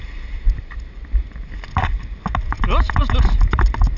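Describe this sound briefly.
Wind buffeting the microphone during a paraglider's take-off run.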